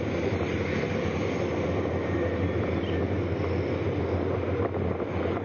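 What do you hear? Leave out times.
Motorcycle engine running steadily while riding, under steady wind and road noise on the microphone.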